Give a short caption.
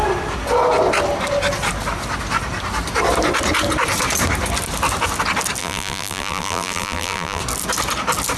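A bully-breed puppy panting up close while being petted.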